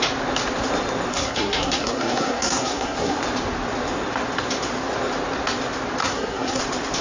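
Typing on a laptop keyboard: irregular, fairly quiet keystrokes, with a few sharper clicks among them.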